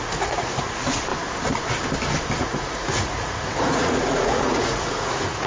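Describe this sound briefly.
Cardboard toy box being opened and handled.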